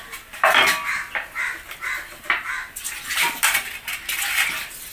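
A wooden ladle scraping and knocking in a clay pot, and pieces of cooked chicken clattering and sliding into an aluminium pot. One sharp knock with a brief metallic ring comes under a second in.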